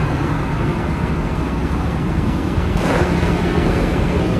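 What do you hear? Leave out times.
Road traffic going by in a steady stream.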